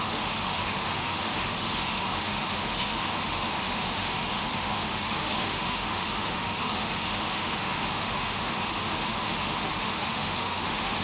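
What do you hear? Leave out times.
Chicken koftas shallow-frying in hot oil in a pan, a steady sizzle with fine crackles.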